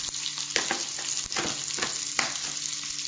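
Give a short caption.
Tempering of chana dal, mustard seeds, cumin, fenugreek, dried and green chillies and curry leaves sizzling in hot oil in a kadai, a steady hiss with sharp crackles here and there. A faint steady hum runs underneath.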